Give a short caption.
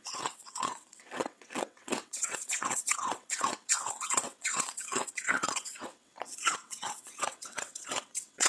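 A person biting and chewing hard ice.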